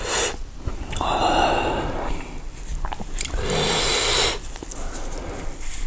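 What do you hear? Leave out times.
Close-miked eating sounds of a man chewing boiled pork and spicy kimchi, with loud breaths through the nose.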